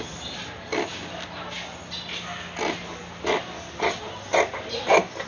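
Scissors cutting fabric in a series of short, irregular snips, the last few louder, over a low steady hum.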